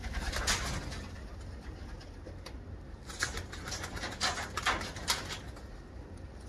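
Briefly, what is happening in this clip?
Racing homing pigeons cooing.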